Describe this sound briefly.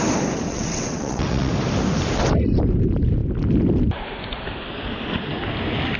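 Ocean surf breaking and rushing around a microphone held in the waves, with wind buffeting the mic.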